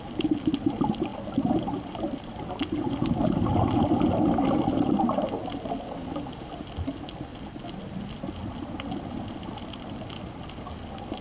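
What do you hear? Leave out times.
A scuba diver's exhaled air bubbling out of the regulator, heard underwater.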